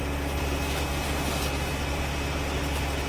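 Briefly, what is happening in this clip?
Komatsu wheel loader loading a flatbed.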